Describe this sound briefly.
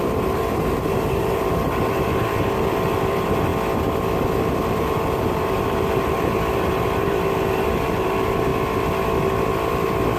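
Mercury outboard motor running steadily at towing speed, its pitch holding level throughout.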